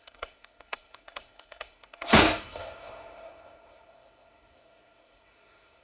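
PVC combustion spud gun being fired: a run of sharp clicks, about two a second, typical of its spark igniter being pressed, then a single loud bang as it goes off, with a tail that dies away over about two seconds.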